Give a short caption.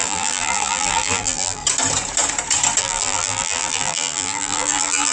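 Wire balloon whisk beating a thin liquid pastry-cream mix in a small stainless steel saucepan: fast, irregular clicking and scraping of the wires against the pan, with the liquid swishing.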